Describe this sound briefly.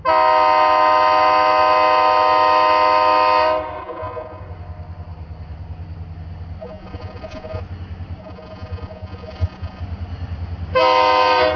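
Diesel freight locomotive sounding its horn for a road crossing as it approaches: a long blast, a short one and another long one. After the last blast the locomotive's engine rumble swells as it draws level, and the covered hopper cars start rolling past with a clattering rumble of wheels on rail.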